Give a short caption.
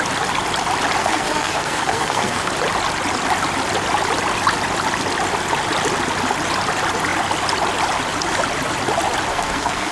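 Shallow river running steadily over stones, with water sloshing around hands rinsing in the current.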